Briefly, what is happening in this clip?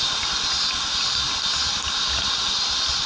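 Small waterfall pouring and water splashing, a steady rushing noise with occasional small clicks of drops. A steady high buzz of cicadas runs over it.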